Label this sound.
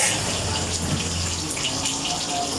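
water tap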